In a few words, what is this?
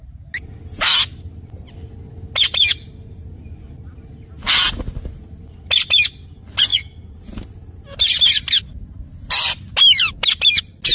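parakeet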